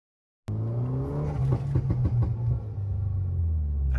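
Turbocharged four-cylinder engine of a VW Jetta TSI with a 3-inch stainless downpipe, heard from inside the cabin under hard acceleration. The sound cuts in suddenly under a second in, the engine note climbs, then drops to a lower pitch about two and a half seconds in.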